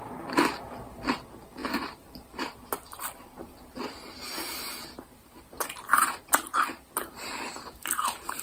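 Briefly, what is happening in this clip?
A person chewing a mouthful of crunchy Franken Berry cereal in milk, with faint, irregular crunches that come one after another.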